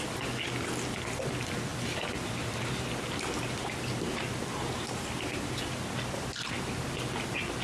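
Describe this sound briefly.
A man eating barbecue-sauced baby back ribs: biting meat off the bone and chewing.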